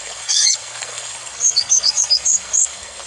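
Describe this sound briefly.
Kolibri ninja (purple-throated sunbird) singing: a fast, almost unbroken stream of thin, high chirps and short sliding whistles, broken by quick rattling trills.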